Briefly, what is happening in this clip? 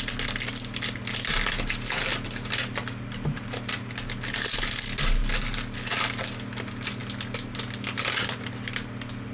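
Trading card pack wrappers crinkling and tearing as packs are ripped open and the cards handled.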